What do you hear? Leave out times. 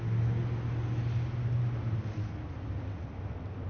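Canadian Pacific double-stack intermodal freight train's container cars rolling over a railway bridge.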